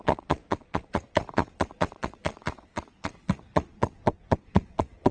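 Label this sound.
hammer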